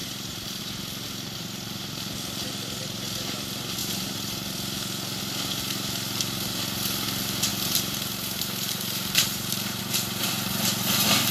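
Orec RM85B ride-on mower running under load as it cuts tall grass, its engine getting steadily louder as it drives closer. A few sharp ticks come through in the second half.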